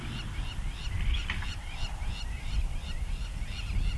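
Birds calling over and over in short, high, downward-sliding calls, about three or four a second, above a low, uneven rumble. A small engine dies away right at the start.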